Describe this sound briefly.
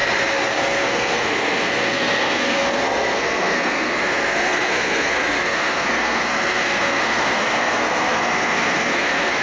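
Dyson Cinetic Big Ball canister vacuum running while it is pushed across carpet: a steady rush of air with a high whine held at one pitch.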